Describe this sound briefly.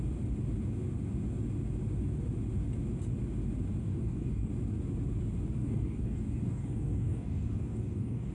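Steady low rumble of a passenger aircraft's cabin in flight on its landing approach: engine and airflow noise heard from a passenger seat.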